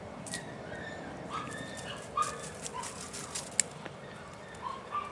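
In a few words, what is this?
dog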